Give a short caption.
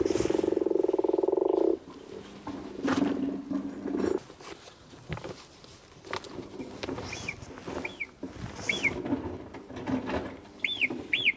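Recorded animal calls played through a push-button animal-voice board's loudspeaker.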